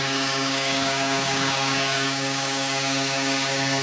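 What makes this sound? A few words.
arena horn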